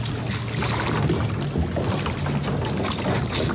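Plastic sit-on-top kayak being boarded at a dock's edge: scattered light knocks and bumps of the hull and paddle as people shift and settle in, over a faint steady low hum.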